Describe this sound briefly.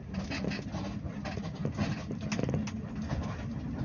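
Bus engine running with a steady low drone, heard from inside near the back of the bus, with frequent rattling clicks and knocks from the bus body.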